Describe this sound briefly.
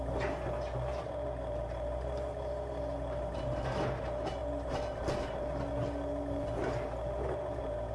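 Radio-controlled toy excavators digging: a steady motor whine runs throughout, with shorter motor whirs coming and going as the booms and buckets move.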